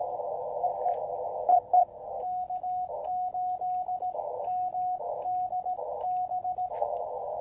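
Elecraft KX2 transceiver's CW audio through a small portable speaker: band hiss squeezed into a narrow filter, with two short loud tone blips about one and a half seconds in. From about a third of the way in, Morse code is sent on the paddle for about four and a half seconds as a single steady sidetone keyed into dots and dashes, with the hiss heard between the elements. The plain hiss returns near the end.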